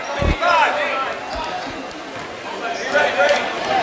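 A basketball being dribbled on a hardwood gym floor: a low thud about half a second in and a fainter one about a second later, under the faint chatter of a gym crowd.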